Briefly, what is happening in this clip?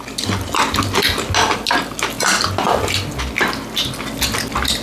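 Chopsticks and spoons clicking and scraping against ceramic plates and bowls while people eat at a table, in irregular short clinks.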